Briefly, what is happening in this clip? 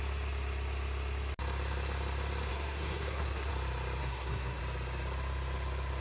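Mini Cooper S R56's 1.6-litre turbocharged four-cylinder engine idling steadily, its newly replaced water pump and accessory belt turning.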